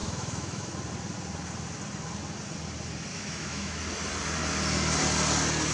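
Road traffic noise with low engine hum, swelling as a vehicle passes and loudest about five seconds in.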